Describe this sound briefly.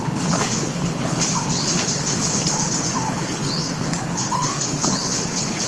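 Wild bird chorus: a high, fast chirping that runs on without a break.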